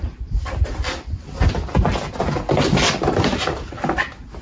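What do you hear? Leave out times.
Kittens wrestling and tumbling on the fabric floor of a pop-up pet playpen: irregular soft thumps, scratching and rustling of paws and bodies on the cloth.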